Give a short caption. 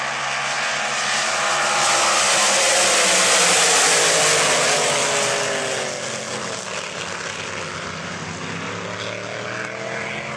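Several supercharged unlimited displacement class race boats running flat out together, a dense multi-engine howl whose pitch slides down and back up as the boats pass.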